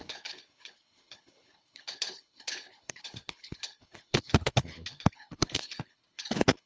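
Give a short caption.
White slotted spatula knocking and scraping against a stainless steel pan as sliced onions, green chillies and spices are stirred.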